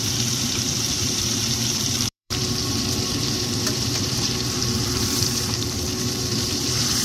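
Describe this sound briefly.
Pork chop sizzling steadily as it fries in a pan of hot, bubbling oil.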